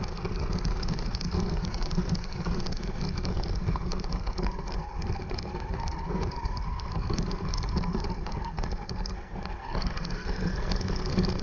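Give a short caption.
Traxxas 1/16 Summit RC truck driving through long grass: the electric motor and drivetrain whine, rising and falling in pitch as the throttle changes, under a constant loud rustling of grass brushing the truck and the onboard camera.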